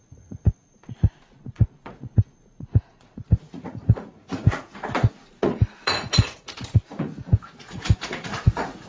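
A low thumping pulse like a heartbeat, a little under two beats a second. About three and a half seconds in, a busier layer of clattering and scuffling joins it.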